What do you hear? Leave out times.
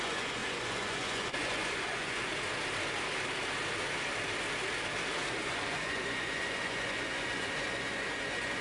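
Fire truck's engine running loud and steady close by, powering the aerial ladder, with a thin steady whine over its low drone.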